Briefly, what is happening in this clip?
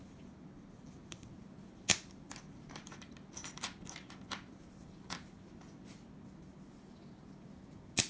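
Small plastic building-block pieces clicking as they are handled and pressed together.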